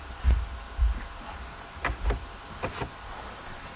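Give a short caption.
Computer keyboard keys and mouse buttons clicking in scattered single taps.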